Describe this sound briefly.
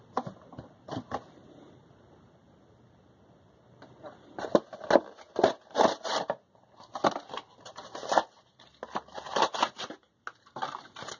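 Thin paperboard boxes being ripped and torn apart by hand, in irregular bursts of sharp tearing and crackling.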